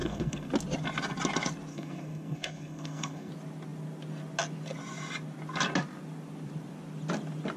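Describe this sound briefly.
A few sharp, separate plastic clicks and taps as a Hunter irrigation controller's dial is turned and its weatherproof outlet cover is handled, over a faint steady hum.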